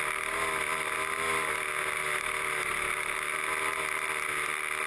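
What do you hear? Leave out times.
Motor of a radio-controlled model Piper Cub running in flight, heard from a camera on the airframe, its pitch wavering with throttle and manoeuvres.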